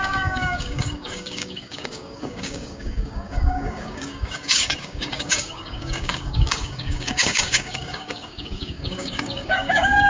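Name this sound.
rooster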